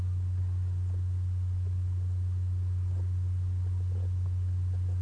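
A steady low hum with faint hiss, unchanging throughout.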